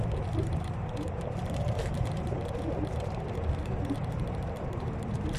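Electric scooter riding along a forest track: a steady low rumble from the ride, with light clicks and rattles scattered through it.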